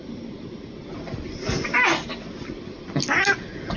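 A cat calling out twice in a fight with another cat: a short call falling in pitch about two seconds in, then another a little over three seconds in.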